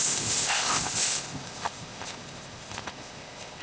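Footsteps rustling through straw bedding, dying away after the first second or so, with one sharp click near the end.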